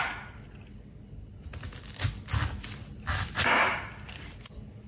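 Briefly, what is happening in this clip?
Chef's knife cutting through a pineapple on a wooden cutting board.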